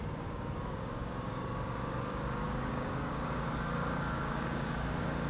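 Engine of a remote-controlled slope mower running steadily. Its pitch climbs slowly through the middle and then holds.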